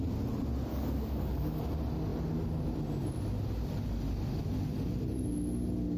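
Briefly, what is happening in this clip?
A slow convoy of sports cars, Nissan GT-R R35s among them, driving past with engines running at low speed, their revs rising and falling several times.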